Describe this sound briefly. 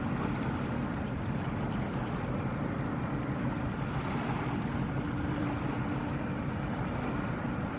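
Large ro-ro car carrier's machinery running with a steady low drone and a constant hum, over an even hiss.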